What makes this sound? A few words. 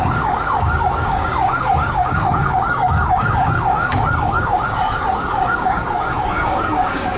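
siren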